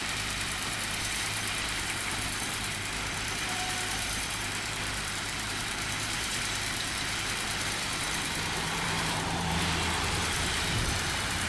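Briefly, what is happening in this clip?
Steady diesel engine noise from a Cat 311D LRR excavator and a Caterpillar tracked skid steer working.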